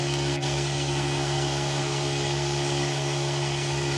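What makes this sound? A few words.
outboard motor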